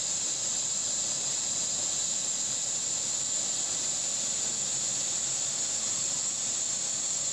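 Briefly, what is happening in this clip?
NDJ laser cutting machine cutting MDF, running with a steady, high-pitched hiss of rushing air and fans.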